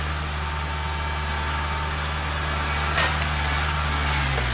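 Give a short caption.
Kubota L4701 compact tractor's four-cylinder diesel engine running under load while pushing against a tree.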